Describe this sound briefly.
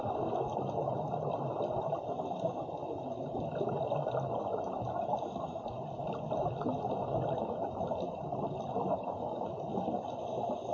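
Continuous muffled water noise recorded underwater on a scuba dive, dull and lacking highs, with an uneven churning texture that never stops.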